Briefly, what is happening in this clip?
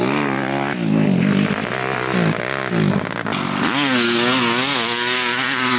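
Honda CR500AF dirt bike's 500 cc two-stroke single-cylinder engine under a rider, growing louder as it approaches.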